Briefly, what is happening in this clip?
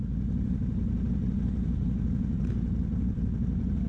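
ATV engines.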